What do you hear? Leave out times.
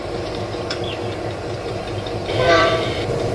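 Diesel locomotive engine sound running steadily.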